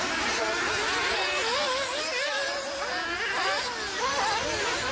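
Several nitro RC off-road cars' small two-stroke glow-fuel engines running at once, each high pitch rising and falling as the cars rev and back off, the pitches overlapping into a steady mass.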